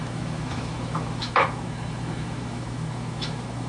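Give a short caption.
A few sharp metal clicks and knocks from a cast-iron bench vise being worked to clamp a small rotisserie motor housing.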